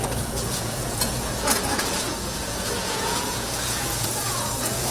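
Dough deep-frying in hot oil, sizzling steadily, with two sharp clicks about one and a half seconds in.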